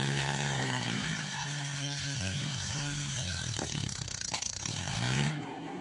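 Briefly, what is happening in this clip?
Mahindra 475 DI tractor's diesel engine revving under load as it hauls a loaded trolley of soil.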